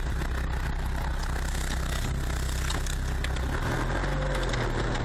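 Car engine and road noise heard from inside the cabin while driving, a steady low hum whose pitch shifts slightly a little past halfway.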